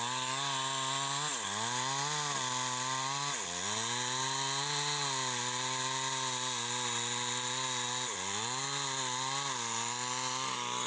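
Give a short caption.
Small chainsaw cutting into the trunk of a large albizia tree. The engine holds a steady high note, and its pitch sags as the chain bites and picks back up again and again.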